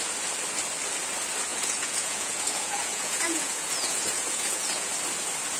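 Steady rain falling on the ground and wet surfaces: an even, dense hiss with scattered drip splashes.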